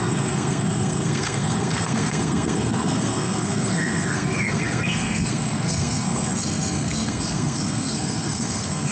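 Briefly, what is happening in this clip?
Outdoor ambience.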